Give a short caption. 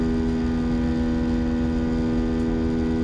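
Cabin sound of an Airbus A320-232 in flight after take-off: its IAE V2500 turbofan engines running steadily, a constant hum with a strong low tone and several higher steady tones over the rush of air along the fuselage.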